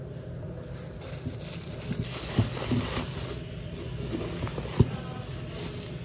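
Crinkling and rustling of bubble wrap and foil shampoo pouches being handled in a cardboard box, busiest between one and three seconds in, with a single sharp tap about five seconds in.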